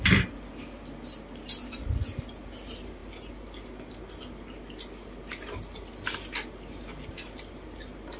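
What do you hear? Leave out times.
A pet monkey moving about and handling plastic toys, making scattered light taps, clicks and rustles.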